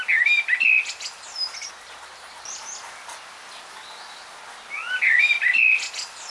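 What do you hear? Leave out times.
Small birds chirping and singing.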